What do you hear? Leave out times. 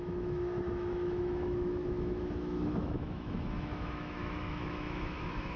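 Boat motor running at speed under way, with wind buffeting the microphone.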